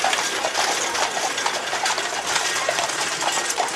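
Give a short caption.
Hooves of draught horses clopping on asphalt, mixed with the metallic rattle of iron-rimmed wheels on horse-drawn carts and farm implements rolling past: a dense, continuous clatter of clicks.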